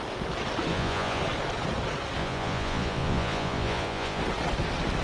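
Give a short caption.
Steady rush of wind and sea water, with wind buffeting the microphone.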